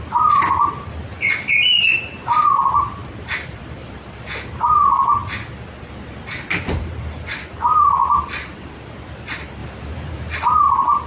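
Zebra dove (perkutut) cooing: a short rolling phrase repeated five times, about every two to three seconds, with faint sharp ticks between the phrases and a brief higher chirp about one and a half seconds in.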